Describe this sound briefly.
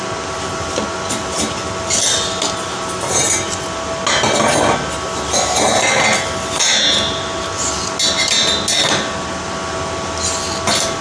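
Stick (arc) welder tack-welding steel strip for a hexagonal paving-block mould.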